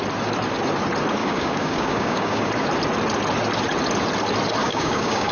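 Water trickling steadily.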